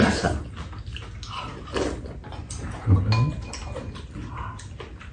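Two people eating at a low table: faint chewing and slurping, with spoons and chopsticks scraping and clinking against bowls and a metal pot.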